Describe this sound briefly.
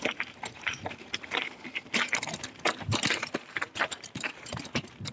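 Carrera Hellcat mountain bike rattling over a rough trail: a dense, irregular clatter of knocks and rattles.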